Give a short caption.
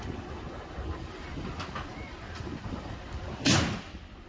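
Riding noise from a motorcycle moving slowly through city street traffic: steady engine, tyre and wind noise.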